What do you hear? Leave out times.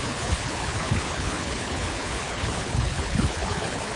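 Steady rushing of a tall waterfall, a constant roar of falling water.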